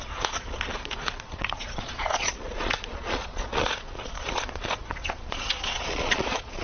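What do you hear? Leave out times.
Close-miked crunching and chewing of powdery shaved ice with passion fruit pulp: a dense, continuous run of crackling bites.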